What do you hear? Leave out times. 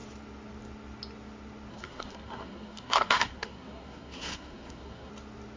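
Metal spoon scooping baked sushi onto a sheet of roasted seaweed.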